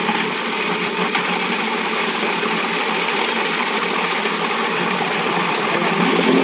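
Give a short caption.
Food processor switched on and running steadily.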